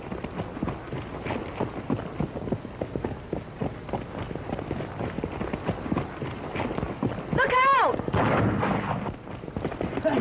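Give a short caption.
Old film soundtrack of horses' hoofbeats clattering.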